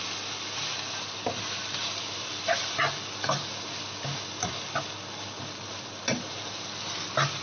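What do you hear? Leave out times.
Minced meat frying in a pan with a steady sizzle as its released water cooks off.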